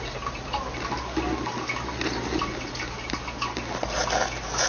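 Aquarium water trickling with scattered small clicks and ticks over a steady low electrical hum. A sharp click about four seconds in is the loudest, and a cluster of clicks follows near the end.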